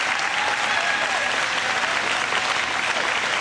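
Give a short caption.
Audience applauding steadily.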